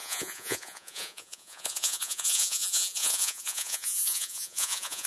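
Plastic-foil wrapper of a trading card pack crinkling and tearing as it is ripped open by hand, a dense run of crackles.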